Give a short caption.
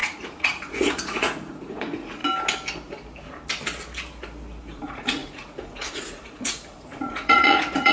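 Chopsticks clicking and scraping against a small ceramic plate and bowls.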